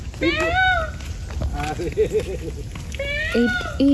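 Indian peafowl calling: two long rising-then-falling cries, one about half a second in and another near the end, with a short run of lower, quicker notes between them.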